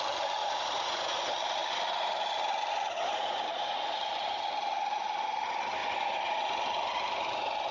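LGB garden-scale model diesel locomotive running along the track with a steady mechanical drone, easing slightly near the end as it moves away.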